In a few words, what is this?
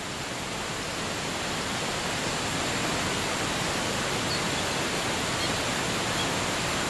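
waterfall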